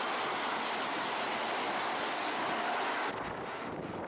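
Kintetsu "Kagirohi" train running through the station at speed without stopping: a loud rush of wheel and air noise that drops off suddenly about three seconds in as the last car clears the platform, leaving wind on the microphone.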